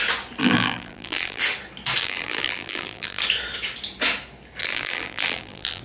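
Close-up eating sounds of two people eating pork and snail curry by hand: wet chewing, lip-smacking and slurping in quick, irregular bursts, several a second.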